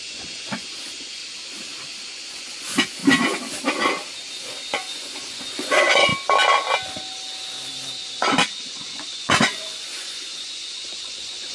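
Crinkling of a plastic bag in a few short bursts as a metal cooking pot is unwrapped, then sharp clinks of the pot and its lid being handled, over a steady high hiss.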